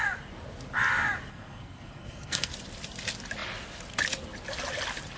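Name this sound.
crow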